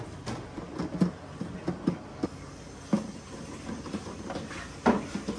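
Eggs clacking against one another and against a plastic bowl as they are lifted by hand out of a cardboard box: irregular light clacks with a sharper knock about four and a half seconds in.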